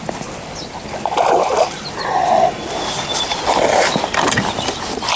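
A hooked bass splashing at the surface as it is played up beside a kayak, with scattered water noises and knocks and a louder splash near the end.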